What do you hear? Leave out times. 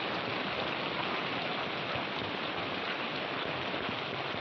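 Heavy rain falling steadily on an umbrella held overhead and on the wet concrete lane, a dense, even patter that eases slightly in the later part.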